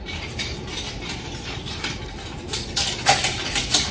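Empty clothes hangers clicking and clattering against one another and the rack's rail as they are pulled off a garment rack in a bunch, with the loudest rattle about three seconds in.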